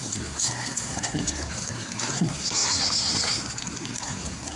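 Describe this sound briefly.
Gill net being hauled by hand into a small wooden outrigger boat: water dripping and trickling off the mesh, with scattered light knocks and clicks against the hull.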